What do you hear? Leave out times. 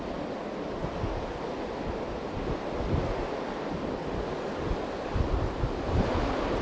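Fast river water rushing over rocks, a steady wash of noise, with wind buffeting the microphone in uneven low gusts.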